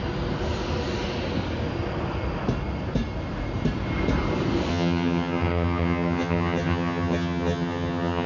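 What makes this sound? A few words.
train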